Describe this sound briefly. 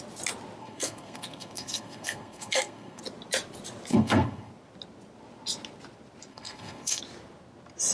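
Irregular short clicks, crackles and rustles of hands handling cardstock and a small craft magnet, peeling its adhesive backing and pressing it down.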